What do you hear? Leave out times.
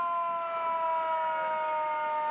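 Fire engine's mechanical siren, a Federal Q-type, winding down: one long, slowly falling tone that drops steadily in pitch. Fainter sliding siren tones from other emergency vehicles sound over it.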